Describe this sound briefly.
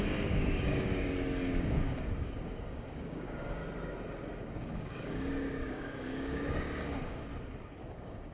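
A Honda CBR250R's single-cylinder engine under way in slow traffic.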